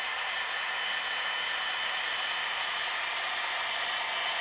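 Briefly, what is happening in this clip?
HO scale model autorack train rolling past on its track, a steady mechanical rolling and whirring noise of the wheels and running gear.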